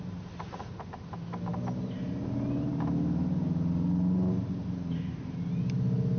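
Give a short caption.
A motor vehicle passing.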